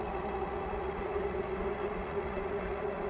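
Super73 RX electric bike cruising at a steady speed on asphalt: a steady motor hum mixed with wind rush and fat-tyre road noise.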